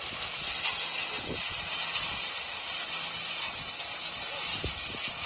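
Tractor engine running while the hydraulic tipping trolley raises its bed, with crushed stone sliding out over the tailgate in a steady rushing hiss.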